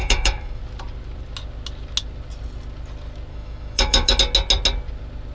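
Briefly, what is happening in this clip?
A metal spoon clinking and scraping against a small glass jar of chicken base paste. It comes in three groups of quick clinks.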